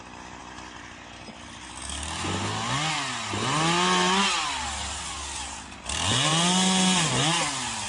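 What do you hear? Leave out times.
Poulan Pro 5020 two-stroke chainsaw cutting branches off a felled pine, its engine revving up and dropping back over and over in short bursts.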